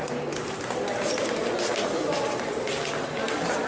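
Indistinct background chatter of several voices, steady in level, with a few scattered light clicks and knocks.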